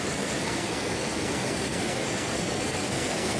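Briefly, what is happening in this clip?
Mountain stream running high and fast over rocks and small cascades.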